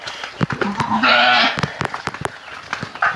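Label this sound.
goat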